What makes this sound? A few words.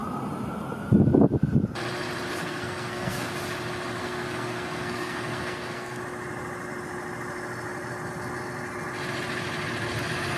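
fire truck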